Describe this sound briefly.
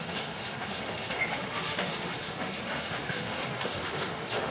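Empty freight gondolas rolling past on the rails, their steel wheels clicking steadily over the track joints.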